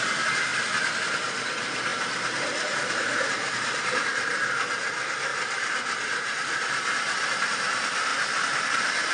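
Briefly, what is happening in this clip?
A model railway train running on sectional track: the steady whine of a small electric locomotive motor, with the wagons' wheels rattling over the rail joints.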